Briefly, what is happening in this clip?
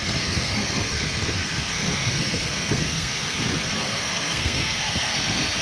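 Laser cutting machine cutting plywood: a steady rushing hiss of air with a low hum, and faint motor whines that glide up and down in pitch as the head traces curved shapes.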